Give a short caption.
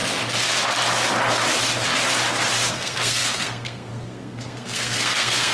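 Clear plastic liner being peeled off architectural window film with a crinkling, crackling rustle, while a trigger spray bottle mists the film's wet adhesive side in short hissing sprays.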